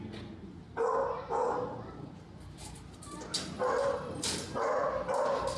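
A dog barking in quick pairs, about three pairs of short barks.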